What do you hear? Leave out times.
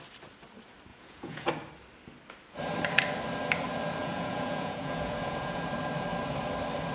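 A few light clicks.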